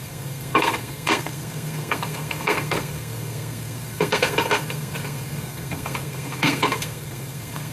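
Scattered light clicks and taps of small screws and parts being handled in the plastic underside of an Asus X51R laptop, singly and in a quick cluster of several about halfway, over a faint low hum.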